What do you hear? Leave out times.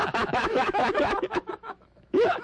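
Men laughing hard in a radio studio.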